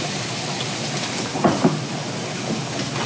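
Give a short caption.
Cucumber, scallops and bacon sizzling in oil in a nonstick frying pan, stirred with a slotted spatula. Steady sizzle throughout, with several sharp knocks of the spatula against the pan.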